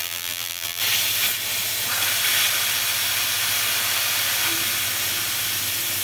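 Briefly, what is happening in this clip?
CNC plasma torch cutting 3/8-inch steel plate: the arc makes a steady, loud hiss.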